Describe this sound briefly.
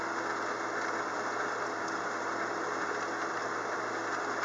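Steady rain noise from a thunderstorm.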